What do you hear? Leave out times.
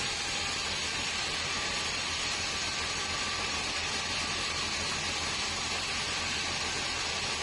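Band sawmill running steadily, its blade ripping lengthwise through a stack of teak boards, with a steady hum from the machine's drive.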